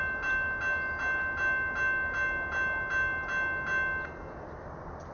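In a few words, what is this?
crossing bell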